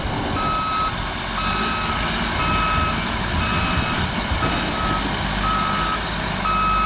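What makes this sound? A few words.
reversing alarm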